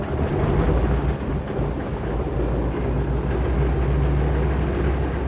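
Radial piston engine of a firefighting crop-duster plane running with a steady low throb. It picks up during the first second.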